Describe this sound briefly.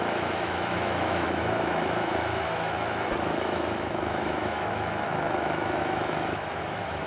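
A drum corps brass ensemble with mellophones holding sustained long tones together in an intervallic warm-up. The chord changes pitch a couple of times.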